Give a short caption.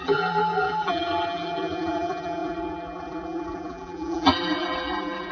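Antique French Odo 54 eight-rod chime clock striking.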